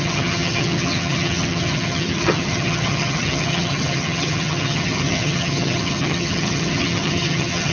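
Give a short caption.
Steady hiss and rumble of a gas stove burner under a lidded wok, with the fish in red chili sauce simmering under the lid.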